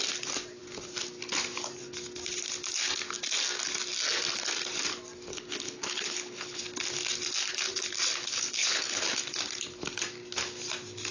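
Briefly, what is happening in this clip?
Foil baseball card packs being torn open and their wrappers crinkled by hand. The crackling comes in repeated bursts with short pauses between, pack after pack.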